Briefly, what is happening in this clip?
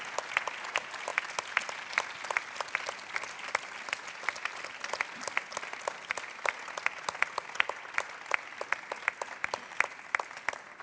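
Applause from many people clapping, with single sharp claps standing out from the mass.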